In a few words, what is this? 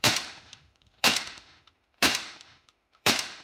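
shotgun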